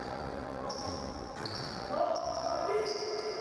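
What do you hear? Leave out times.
Live basketball play in an echoing gym hall: players' voices calling out, the ball bouncing on the hardwood floor, and many short, high sneaker squeaks.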